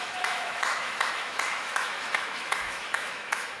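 Audience applauding in a large hall, with sharp single claps standing out at an even pace of about two and a half a second.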